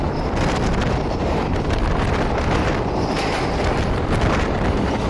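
Moving passenger train heard from an open coach doorway: a loud, steady rumble of the wheels on the rails with scattered clatter, and wind buffeting the microphone.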